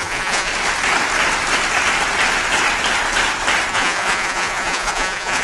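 Large seated audience applauding: many hands clapping, setting in all at once and holding steady.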